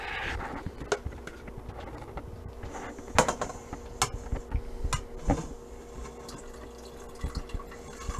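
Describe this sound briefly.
Scattered light taps and clicks as a plate and a parchment-wrapped roll are handled on a kitchen counter, over a steady low hum.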